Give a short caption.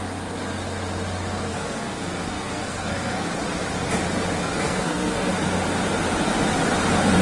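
Diesel trains at a station platform: a Class 150 diesel multiple unit's underfloor engine running with a steady low hum as it moves along the platform.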